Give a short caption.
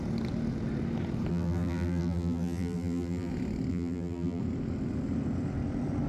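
Several racing go-karts running on a dirt oval, their small engines droning in a pack, the pitch rising and falling as they accelerate out of the turns and lift into them.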